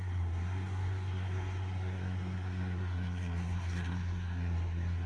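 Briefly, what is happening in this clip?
Heavy earthmoving machine's diesel engine running steadily with a low drone, dipping briefly a few times.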